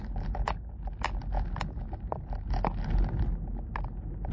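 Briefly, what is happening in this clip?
Car driving, heard from inside.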